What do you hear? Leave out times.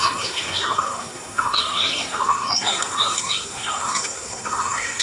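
Birds calling faintly.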